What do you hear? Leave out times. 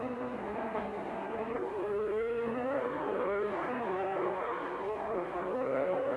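Ford 427 V8 racing engine running on a dynamometer under an automatic Le Mans lap simulation.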